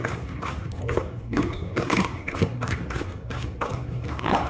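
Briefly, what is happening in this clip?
Cane Corso eating raw food, chicken drumsticks and raw meat, from a bowl.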